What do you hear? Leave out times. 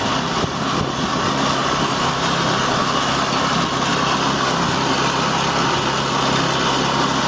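Engine of a wheat and rice reaper machine running steadily at a constant speed.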